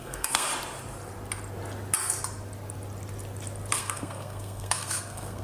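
A metal fork stirring noodles in a stainless steel bowl, with several sharp clinks and scrapes of metal on metal, over a steady low hum.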